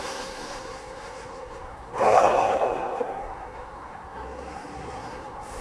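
A man's long breath out, a single noisy exhale about one and a half seconds in that fades over about a second, over faint background hiss.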